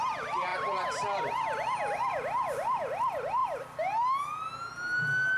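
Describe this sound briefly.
Emergency vehicle sirens.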